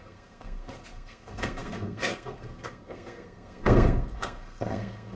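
A few knocks and bumps, the loudest a heavy thump just under four seconds in, followed by a couple of smaller knocks.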